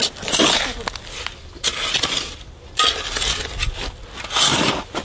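Irregular crunching scrapes in the dry, stony earth covering a charcoal kiln, about five in a row.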